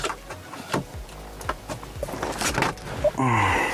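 Plastic clicks and knocks as a Mercedes A-Class dashboard air vent is worked loose with a metal hook tool. About three and a half seconds in comes a louder scraping creak with a falling pitch as the vent is dragged out of its housing.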